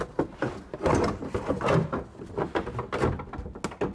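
Plastic under-engine splash shield of a Toyota Prius being pulled down and bent aside by hand: a run of irregular plastic scrapes, knocks and rattles.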